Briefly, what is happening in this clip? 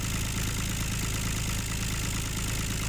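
Tractor engine idling steadily, with an even, unchanging chug that holds throughout.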